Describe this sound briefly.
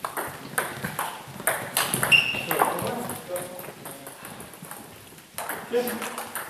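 Table tennis balls clicking off rackets and tables in a rally, an irregular run of sharp ticks, with people talking in the background.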